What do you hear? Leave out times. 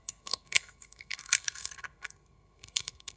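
Wire whisk beating softened butter and egg in a glass bowl.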